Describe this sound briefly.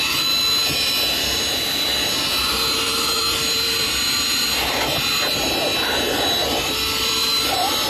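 eufy HomeVac H11 cordless handheld vacuum running steadily with a high motor whine as its nozzle is worked over a car floor mat.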